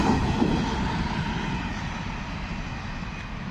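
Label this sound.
freight train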